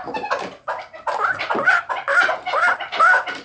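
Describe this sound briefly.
Caged chukar partridge calling.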